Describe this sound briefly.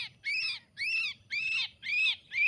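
Captured Javan myna (jalak kebo) calling in distress while held in the hand.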